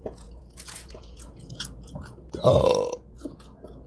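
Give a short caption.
Close-miked biting and chewing of a cheesy pizza slice, with scattered small wet mouth clicks and crackles.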